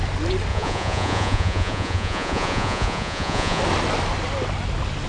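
Steady wash of small waves breaking on the shore, with wind rumbling on the microphone.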